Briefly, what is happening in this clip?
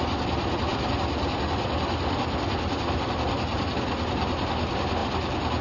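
Metal lathe running steadily as it takes a light facing pass across the side of a rotary-engine rotor, clearancing the rotor face by a thousandth or two: a steady motor hum under an even cutting hiss.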